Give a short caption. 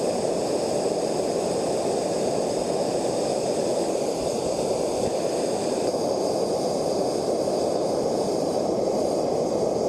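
Bernzomatic gas torch firing into a mini keg forge.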